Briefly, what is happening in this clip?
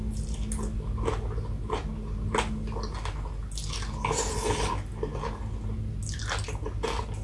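Close-miked chewing and slurping of khanom jeen rice noodles in spicy papaya salad, with wet crunching of fresh vegetables and raw shrimp, made up of many small clicks and crackles.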